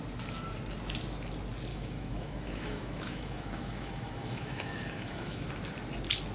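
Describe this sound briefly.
Wet mouth clicks and smacks of someone chewing rice and curry, with fingers squishing and mixing rice on a banana leaf.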